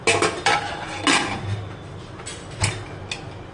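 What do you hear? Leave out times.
Hawkins Classic aluminium pressure cooker being closed.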